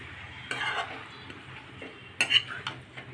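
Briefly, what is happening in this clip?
Metal spoon stirring chicken curry pieces in a steel kadai, with irregular scrapes and clinks against the pan, over a light sizzle of the chicken frying in oil and onions.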